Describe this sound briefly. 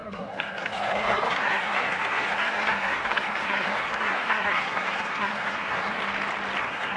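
Audience applauding.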